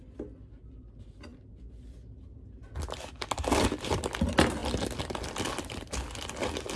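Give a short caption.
Plastic grocery bags and onion packaging rustling and crinkling as they are unpacked and opened, with scattered clicks and handling knocks.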